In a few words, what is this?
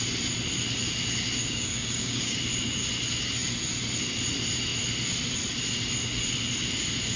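ambience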